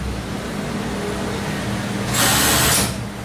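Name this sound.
overlock machine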